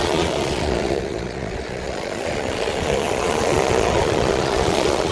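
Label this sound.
ocean waves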